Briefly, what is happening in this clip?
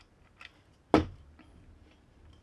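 Handling noise from 3D-printed plastic parts on a tabletop.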